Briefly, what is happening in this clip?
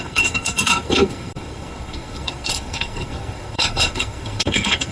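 Cast-iron body and metal parts of a Peugeot Frères coffee grinder being handled and fitted together.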